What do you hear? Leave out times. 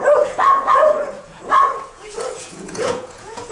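1974 Norton 850 Commando's parallel-twin engine (bored to 900) running.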